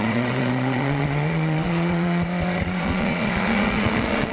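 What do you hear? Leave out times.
Legend car's Yamaha motorcycle engine heard from inside the open cockpit, running hard on track, its pitch climbing and falling in long sweeps as the throttle is opened and closed through the corners. Late on the revs drop sharply for a moment and pick up again.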